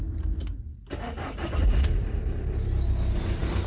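Volkswagen T5's 2.0 TDI CAAA four-cylinder common-rail diesel starting about a second in, loudest as it catches, then settling into a steady idle.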